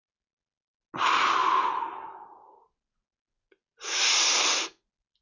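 A man's deep breaths in a belly-breathing exercise: a long breath out starting about a second in that trails away, then a shorter breath about four seconds in.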